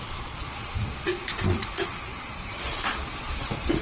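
A camping cook pot being lowered and set onto a wire pot stand over a lit meths stove: a few faint, light metallic clicks and taps.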